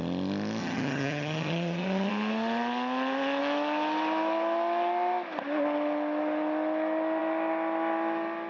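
BMW K1600's 1.6-litre inline-six engine accelerating. Its pitch dips briefly at the start, then climbs steadily for about five seconds. After a short break about five and a half seconds in, it holds steady at higher revs.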